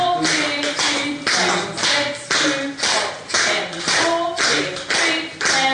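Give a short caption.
Tap shoes of several dancers striking a wooden floor together in a steady, even rhythm of taps and stamps.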